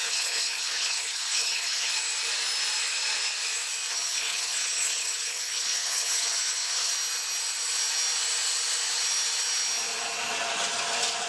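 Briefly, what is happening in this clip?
A 4-inch angle grinder's wheel grinding a steel blade, with a steady high whine.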